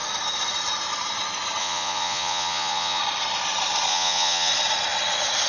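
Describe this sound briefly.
OO-gauge model freight train running past: a Cavalex class 56 locomotive hauling Accurascale PTA wagons.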